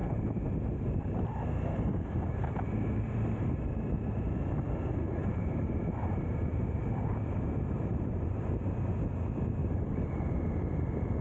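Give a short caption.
Triumph Tiger 900 GT's three-cylinder engine running at a steady cruise, mixed with wind rush over the bike-mounted microphone.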